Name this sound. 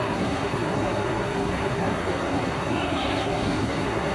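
ambient noise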